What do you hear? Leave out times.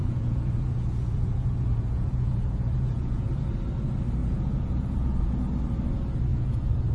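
Steady low engine and road rumble heard inside a coach's passenger cabin.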